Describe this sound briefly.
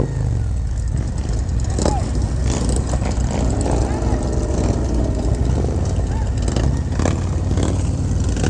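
Harley-Davidson Road Glide's V-twin engine running under the rider as the bike rolls slowly out through a crowd.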